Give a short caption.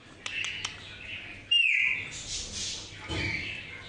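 Rose-ringed parakeets giving shrill screeching calls, about five in all, most of them dropping in pitch.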